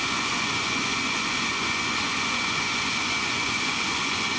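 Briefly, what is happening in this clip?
English Electric Lightning's twin Rolls-Royce Avon turbojets running at low taxi power: a steady high whine over a rushing roar.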